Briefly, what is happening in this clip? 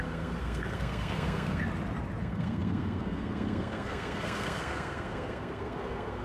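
City street traffic.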